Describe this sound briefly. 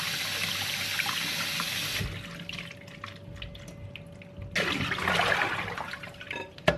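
Kitchen tap running into the sink as vegetables are rinsed.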